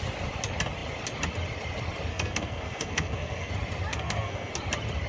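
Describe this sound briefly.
Small passenger cars rolling past close by.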